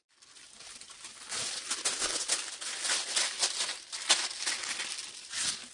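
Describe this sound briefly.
Tissue paper crinkling and rustling in the hands.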